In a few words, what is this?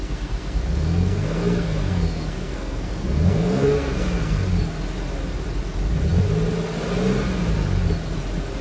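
car engine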